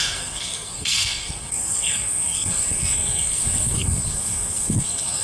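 Two sharp knocks about a second apart, from work putting up dog-wire mesh on steel star pickets. A steady high-pitched insect buzz then sets in, under faint knocks and rustles as the wire is handled.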